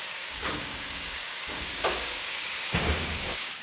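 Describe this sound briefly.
Sheet-metal workshop.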